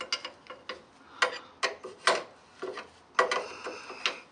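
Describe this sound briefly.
Steel combination spanner clinking against the lower securing nut of an MGB front anti-roll bar drop link as it is worked round in short strokes, running the nut up its thread.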